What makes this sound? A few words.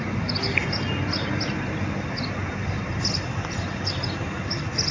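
outdoor ambience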